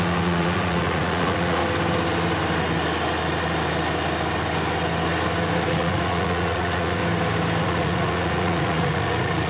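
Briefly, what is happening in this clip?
Heavy diesel engines of classic Caterpillar earthmoving machines (motor scrapers and a grader) running steadily as they work.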